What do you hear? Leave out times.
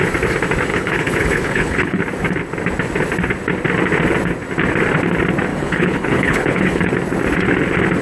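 Fireworks bursting, a dense irregular run of crackles and pops.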